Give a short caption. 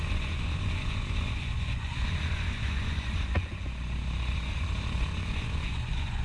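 Racing kart's engine running at speed, heard from on board the kart, its revs rising and falling through the corners.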